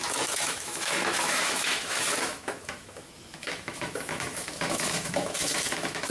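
Cardboard box and clear plastic packaging tray being opened and handled: a run of rustles, scrapes and sharp clicks, quieter for a moment about halfway through.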